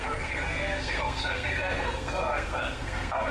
Jacksons Ln, Scarborough, UK - gold cup 2022 ... classic s'bikes ... practice ...
the steve henshaw gold cup 2022 ... classic superbikes practice ... dpa 4060s on t-bar on tripod to zoom f6 ...